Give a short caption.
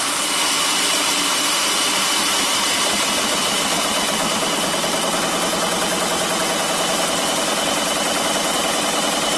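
Belt-driven sawmill machinery of a multisaw mill: an electric motor and a large flywheel coming up to speed.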